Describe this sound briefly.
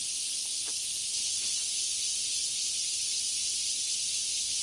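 A dense chorus of insects in forest: a continuous high, even hiss that holds at one level throughout.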